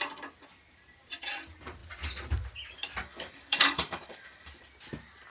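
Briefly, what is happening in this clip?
Small handling noises at a table: scattered clicks and knocks.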